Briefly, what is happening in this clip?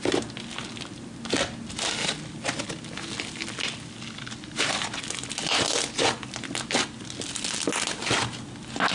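Hands squeezing, stretching and pulling a fluffy bread-textured cloud slime, which gives off irregular soft crackles and crinkles.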